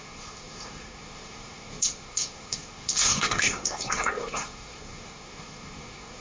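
A Scottish terrier blowing bubbles into shallow bathwater with its muzzle: a short spell of splashing and bubbling from about one and a half to four and a half seconds in, loudest around the middle.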